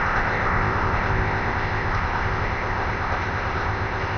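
Steady background hiss with a faint low hum, unchanging throughout.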